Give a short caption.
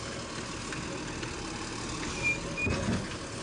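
A garbage truck's engine running close by.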